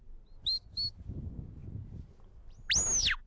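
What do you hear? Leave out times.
Sheepdog handler's whistle commands to a working border collie.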